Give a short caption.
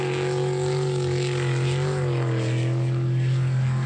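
Jet sprint boat's engine running hard, its pitch rising and falling over and over as it works through the course.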